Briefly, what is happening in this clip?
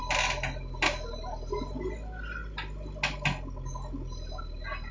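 Steady low hum of a JCB 3DX backhoe loader's diesel engine running as the backhoe bucket dumps soil into a tractor trolley.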